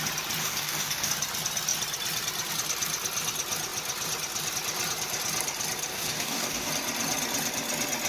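1940 Harley-Davidson UH 80-cubic-inch flathead V-twin idling steadily. It is running rich, which the owner suspects comes from the carburetor float being set too high.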